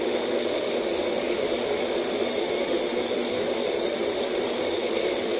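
Steady room noise: a low hum and hiss with a few faint constant tones, unchanging throughout.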